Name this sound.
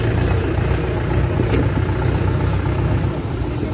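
engine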